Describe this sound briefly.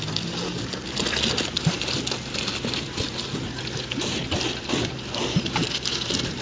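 Wet concrete gushing and splattering out of a concrete pump's end hose onto a slab, over a steady low engine hum.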